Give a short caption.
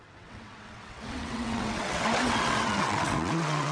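Rally car engines revving hard and dropping back through tight bends and gear changes, one car after another, with tyre squeal.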